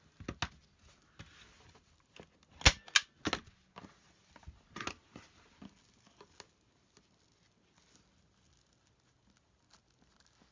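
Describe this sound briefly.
Arrow TT21 manual staple gun firing staples through fabric into a wooden board: sharp snaps in small groups of two to four.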